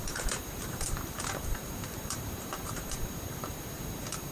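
Scattered light clicks and taps from a milling machine's rubber drive belts and pulleys being handled as the belts are moved to a new speed position, most of them in the first second and a half.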